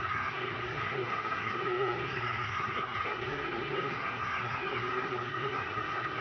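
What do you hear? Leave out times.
Fiat 640 tractor engine running steadily while pulling a rotavator through the field, heard from the driver's seat, with a strong steady high tone over the engine note.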